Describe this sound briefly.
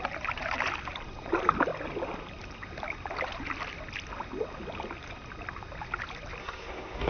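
Kayak paddle strokes dipping and splashing in river water beside a small Sun Dolphin sit-on kayak.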